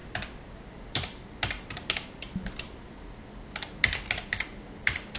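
Computer keyboard typing: quiet, irregular key clicks in short runs with brief pauses between them as an email address is entered.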